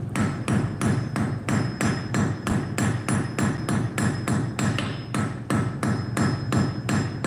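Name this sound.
hammer and anvil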